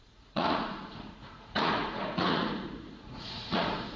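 Padel rally: five sharp pops of the ball off the rackets and court, irregularly spaced, each ringing out in the enclosed hall.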